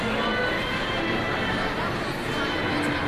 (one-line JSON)
{"title": "SEE UOMO, Changning District - the shopping mall", "date": "2013-11-23 14:50:00", "description": "From the street to go into the shopping mall, Binaural recording, Zoom H6+ Soundman OKM II", "latitude": "31.22", "longitude": "121.41", "altitude": "4", "timezone": "Asia/Shanghai"}